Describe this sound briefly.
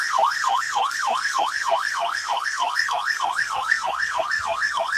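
Sheriff's pickup truck siren in fast yelp mode, sweeping rapidly and regularly up and down, growing slowly fainter as the truck moves off.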